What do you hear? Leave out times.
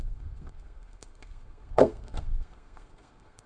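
Small forest axe striking a dead spruce pole, knocking off branch stubs.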